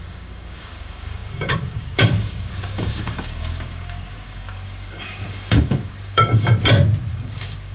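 Metal clanks and knocks as a long bar levers the crankshaft of a compound steam engine round by hand (barring the engine over), loudest in a cluster about five and a half to six and a half seconds in, over a steady low hum.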